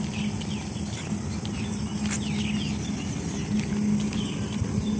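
Rural outdoor ambience: a steady high-pitched insect drone with faint, scattered bird chirps and a faint low steady hum underneath.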